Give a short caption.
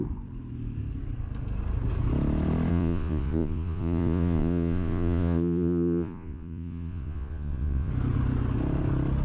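Husaberg FE 450's single-cylinder four-stroke engine revving hard as the dirt bike is ridden. The pitch rises again and again through the revs, and the throttle is shut off briefly several times, the loudness dipping each time.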